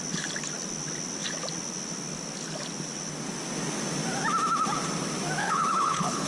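A common loon giving two quavering tremolo calls, each about half a second long, the first about four and a half seconds in and the second near the end.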